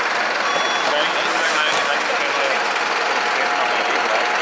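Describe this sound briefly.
Busy street ambience: the steady noise of a crowd's voices and traffic.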